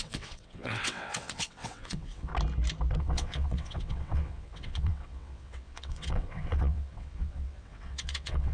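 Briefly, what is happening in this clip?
Handling and movement noise from an airsoft player's gear and rifle: scattered clicks and knocks in several short clusters, with low rumbles of movement or wind on the camera's microphone that come and go.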